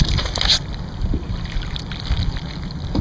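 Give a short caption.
Scattered clicks and scuffing early on.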